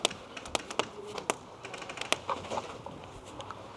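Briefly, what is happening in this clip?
Rustling of clothing and gear as a player moves in a crouch, with scattered sharp clicks and knocks.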